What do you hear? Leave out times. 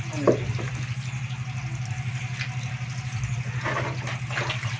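Water splashing and sloshing in a shallow film on a concrete floor as a mass of live stinging catfish flop and wriggle in it and are scooped up.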